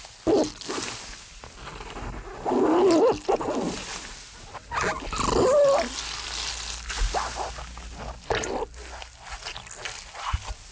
20180429 Squeezing a big, wet sponge
gurgle, monster, onesoundperday2018, slime, sponge, squash, vocal-like, water, wet